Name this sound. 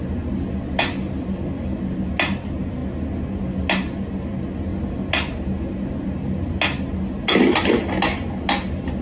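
metronome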